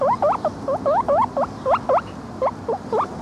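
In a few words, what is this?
guinea pig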